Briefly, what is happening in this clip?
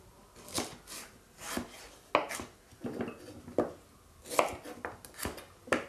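Kitchen knife chopping parsnips into batons on a chopping board: about ten sharp, unevenly spaced knocks as the blade goes through and strikes the board.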